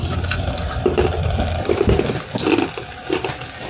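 Thin stream of tap water trickling onto a block of ice over a stainless steel sink strainer, with faint irregular ticks and patters and a soft knock about halfway through.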